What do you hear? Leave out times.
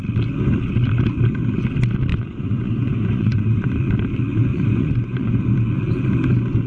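Steady, loud rumble of wind buffeting and trail vibration picked up by an action camera riding on a mountain bike along dirt singletrack.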